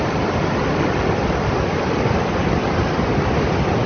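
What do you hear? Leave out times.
Waterfall's rushing water: a steady, loud, even rush of noise.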